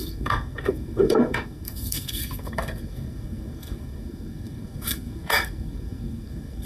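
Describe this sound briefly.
Handling noise from a metal-and-plastic LED desk lamp.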